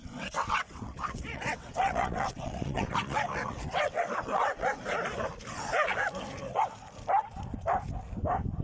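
Dog barking rapidly and repeatedly, sharp barks several a second, at a baboon.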